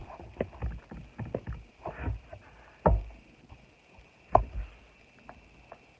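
Hand and arm movements while signing: irregular soft taps, slaps and rustles of skin and clothing, with two louder knocks about three and four and a half seconds in.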